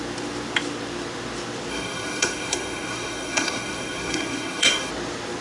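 A few light, sharp mechanical clicks as the Yamaha YP-B4 turntable's tonearm is handled, the loudest about four and a half seconds in, over a faint steady hum.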